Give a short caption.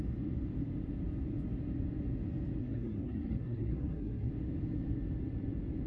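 Passenger airliner cabin noise: a loud, steady rumble of the engines and rushing air, with a faint high engine whine that drifts slowly lower in pitch.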